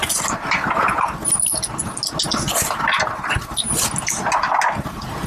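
Small metal hardware clinking and rattling as flange bolts and cup washers are picked up and fitted by hand, with scattered clicks, short metallic pings and rustling.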